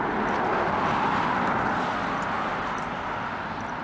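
A car passing on the road alongside, its tyre and engine noise swelling to a peak about a second in and then slowly fading away.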